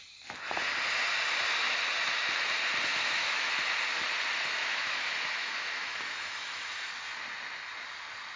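Air hissing out of the valve of a vinyl inflatable air mattress as a hand presses it down to deflate it. The hiss breaks off briefly just before half a second in, then runs steadily and slowly fades, ending in a few short clicks near the end.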